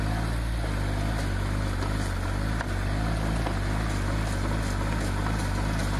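John Deere tractor engine running steadily at a constant speed, with no revving.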